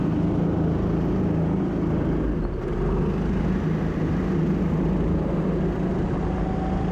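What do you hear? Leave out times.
Rental racing kart's engine running under throttle at speed, heard from the driver's seat, its note shifting up and down through the lap. Other karts run close by.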